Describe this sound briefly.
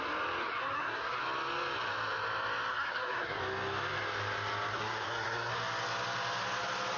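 Two nostalgia super stock drag cars, 1960s American sedans with V8 engines, launching together and accelerating hard down the drag strip at full throttle.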